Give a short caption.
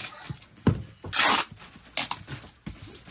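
Clear packing tape pulled and stuck around a cardboard shoebox in several short tearing rasps.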